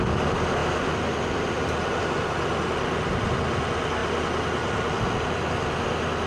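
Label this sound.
fire engine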